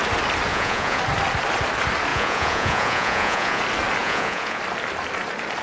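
Audience applauding, easing off a little after about four and a half seconds.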